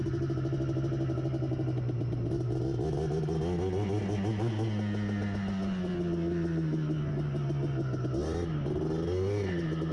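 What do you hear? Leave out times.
Yamaha Blaster's single-cylinder two-stroke engine running steadily at idle.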